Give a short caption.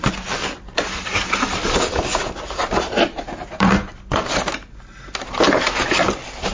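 Handling noise of unboxing: hands rubbing a foam windscreen and lifting and turning a translucent plastic carry case, with bursts of rustling and scraping and a few sharp plastic clicks and knocks.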